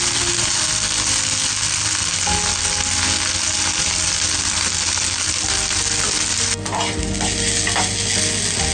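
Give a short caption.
Bitter gourd (karela) slices in gram-flour batter sizzling as they fry in hot mustard oil in a frying pan, with a spatula clicking and scraping against the pan as they are stirred.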